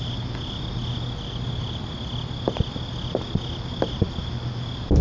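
Crickets chirping steadily at night, with a few faint footstep-like taps in the middle and two heavy thumps near the end.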